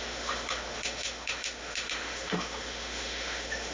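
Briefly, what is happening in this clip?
Steady hum with an even trickling, water-like hiss, broken by a few sharp clicks.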